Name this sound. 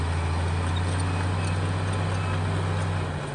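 bulldozer engine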